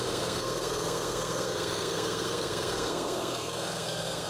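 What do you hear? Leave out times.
196cc air-cooled single-cylinder diesel engine running steadily at about half throttle on vegetable oil as its fuel, loud, and running well on it.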